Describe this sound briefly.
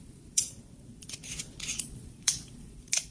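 Traditions Frontier Series 1873 single action revolver's cylinder being turned by hand at half cock with the loading gate open: a series of about eight sharp metallic clicks, unevenly spaced.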